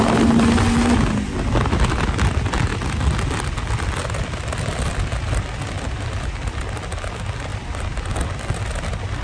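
Turbocharged Honda K24 engine of an Acura RSX heard from inside the cabin: its steady drone stops about a second in, leaving low road rumble and wind buffeting the microphone as the car rolls on.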